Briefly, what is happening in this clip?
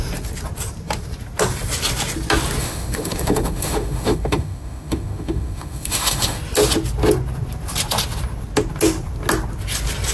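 Irregular sharp clicks and knocks of hand tools and metal and plastic parts being handled while coolant hose clamps and the coolant flange are worked loose in an engine bay, with about ten louder knocks among fainter ticks.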